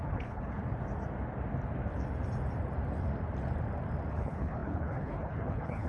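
Steady low rumble of wind buffeting the microphone outdoors, with no distinct events standing out.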